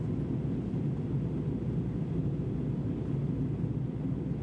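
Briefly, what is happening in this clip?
Steady low cabin rumble inside an Airbus A321-200 airliner descending through cloud: engine and airflow noise heard from a window seat over the wing, unchanging throughout.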